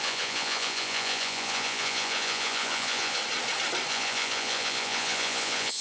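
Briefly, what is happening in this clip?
A few knocks of handling.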